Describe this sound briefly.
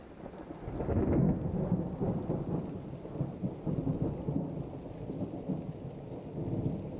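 Thunder rolling in two long rumbles.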